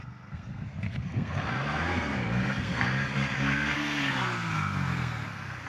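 A motor vehicle drives past. A low engine rumble grows into a loud pass about a second in, with the engine note falling steadily as it goes by and a rushing tyre and wind hiss, then fades near the end.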